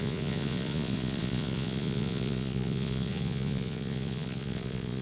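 Engine running steadily, a low hum with a fast even pulse.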